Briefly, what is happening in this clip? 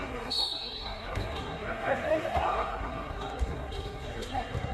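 Basketball game in a large gym: steady crowd chatter and voices from the stands, with the ball bouncing on the court now and then, all with the echo of the hall.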